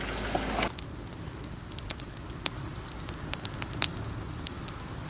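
Crackling fire: scattered sharp pops and snaps over a soft hiss, after a steady low rumble that cuts off about a second in.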